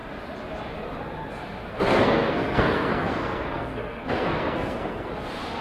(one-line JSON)
{"title": "Hohestr., Passage", "date": "2008-12-31 23:45:00", "description": "31.12.2008 23:45 Silvester", "latitude": "50.94", "longitude": "6.96", "altitude": "67", "timezone": "Europe/Berlin"}